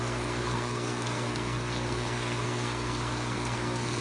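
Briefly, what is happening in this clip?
Water pouring and trickling steadily through aquarium tank plumbing, over a constant low hum.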